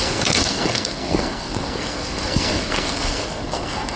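Clothing rustling and handling noise close to the microphone. There is a sharp knock about half a second in and a few fainter clicks after it.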